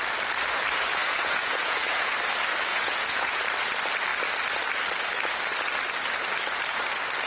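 Large audience applauding steadily: dense, continuous hand-clapping that eases off slightly near the end.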